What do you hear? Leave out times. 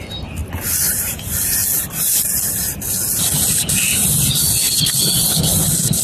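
Sandpaper rubbing back and forth in the groove of a steel sword blade, in quick repeated strokes.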